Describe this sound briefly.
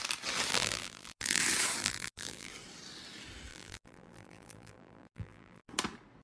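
Packaging being handled and torn open during an unboxing.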